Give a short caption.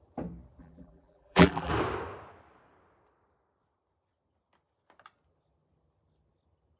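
A single shot from a CVA Wolf .50-caliber muzzleloader loaded with one 50-grain Pyrodex pellet.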